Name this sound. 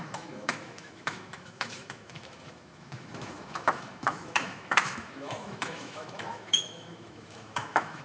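table tennis ball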